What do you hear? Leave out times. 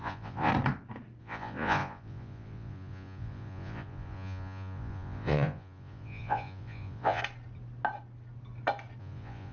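Kitchen handling sounds: a string of knocks and clinks as a plastic food container, a ceramic dish and a spoon are handled and set down.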